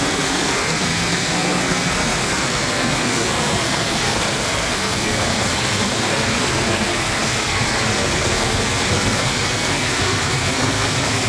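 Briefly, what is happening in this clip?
Waterfall rushing steadily and loudly: an even wash of falling water.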